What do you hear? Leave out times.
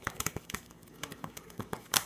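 A thick stack of paper sheets riffled and flipped through by hand.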